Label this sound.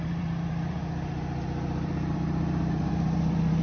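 car engine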